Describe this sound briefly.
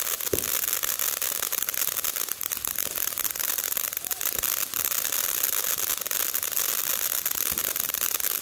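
Showtime Fireworks 'Malibu Madness' ground fountain burning with a steady hissing spray and dense crackling.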